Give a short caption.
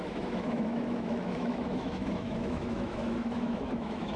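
Wooden sled sliding down the ice of a bobsleigh track.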